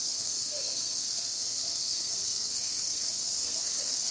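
Steady, unbroken high-pitched drone of an insect chorus. A couple of faint short cries sit underneath it.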